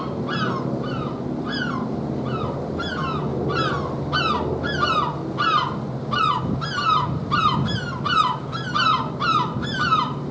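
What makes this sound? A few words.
bird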